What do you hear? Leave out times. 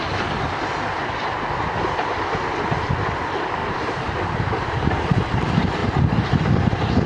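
Double-headed steam train led by Southern Railway King Arthur class 4-6-0 No. 777 Sir Lamiel, working hard under heavy exhaust.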